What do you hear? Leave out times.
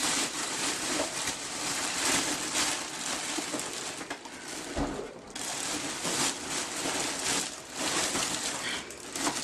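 Clear plastic wrapping crinkling and crackling as it is pulled off and bunched up around a new upright vacuum cleaner.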